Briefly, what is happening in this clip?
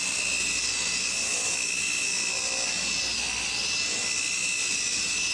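Rotary polishing machine running with a steady high whine as its spinning pad buffs a trim piece.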